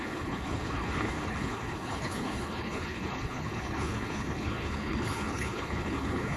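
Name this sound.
siren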